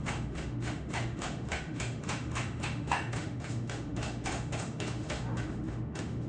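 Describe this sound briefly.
A deck of tarot cards being shuffled by hand.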